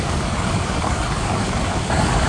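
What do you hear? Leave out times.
Steady outdoor background noise.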